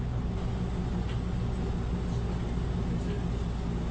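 City bus under way, heard from inside the passenger cabin: the engine and drivetrain hum steadily, with road noise from the tyres.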